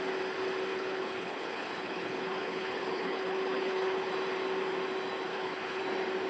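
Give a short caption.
Jet airliner engines running steadily.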